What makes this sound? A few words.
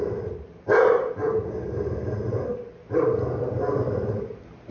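dog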